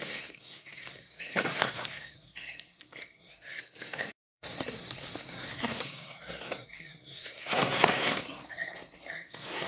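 A steady high-pitched insect drone, with dry leaf litter and soil rustling in bursts as mushrooms are dug out by hand. The sound cuts out for a moment about halfway through.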